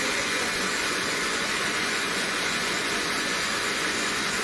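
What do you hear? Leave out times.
Campbell Hausfeld rotary screw air compressor, belt-driven by its electric motor, running: a loud, steady rush of noise.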